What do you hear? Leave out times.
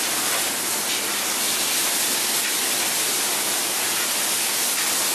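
Steady rushing hiss of commercial kitchen background noise, with a few faint light clicks.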